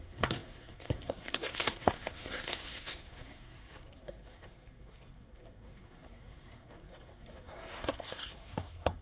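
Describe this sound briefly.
Trading-card box and foil pack wrappers being torn open and crinkled: 2017-18 Panini Court Kings basketball packs.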